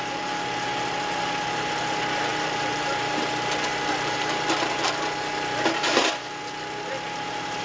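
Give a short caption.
An engine runs steadily at the extrication scene, a constant drone with a thin high whine over it. A few sharp clicks or snaps cut through it.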